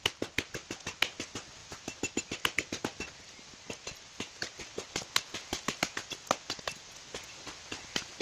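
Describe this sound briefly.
Steady rain on the forest.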